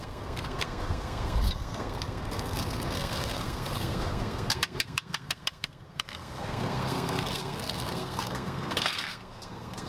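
A knife chopping fruit on a cutting board in two quick runs of sharp chops, about six a second, one in the middle and one near the end, over steady street traffic noise.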